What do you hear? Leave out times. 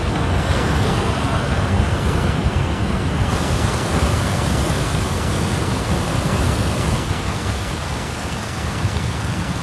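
Hurricane wind and driving rain: a steady, dense rush of noise with no distinct events.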